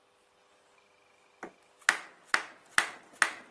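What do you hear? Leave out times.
Soft-faced mallet tapping on a Nissan Patrol TX12a transfer case, driving the rear bearing in the last few millimetres.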